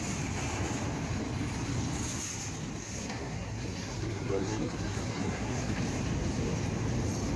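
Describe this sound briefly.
Intermodal freight train's container well cars rolling past close by: a steady, loud rumble of steel wheels on rail, with clatter over the rail joints.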